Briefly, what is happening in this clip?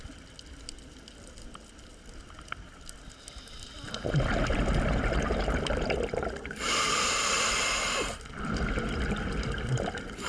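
Scuba diver breathing through a regulator underwater.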